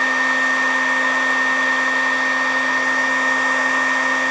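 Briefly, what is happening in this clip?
Electric heat gun running, its fan spinning up to a steady whine over a rushing blow of hot air while shrinking heat-shrink tubing over a wire splice.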